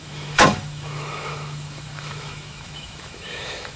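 A single sharp knock about half a second in, over a steady low hum.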